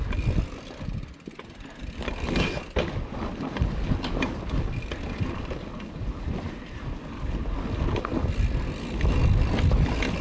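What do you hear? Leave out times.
Hardtail mountain bike ridden over a rough dirt trail: tyres rumbling and the bike rattling and knocking over bumps, with wind buffeting the action-camera microphone.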